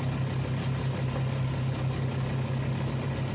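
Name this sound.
excavator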